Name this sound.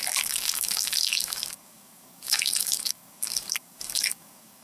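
makeup spatula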